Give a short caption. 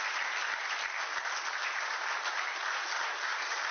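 An audience applauding loudly.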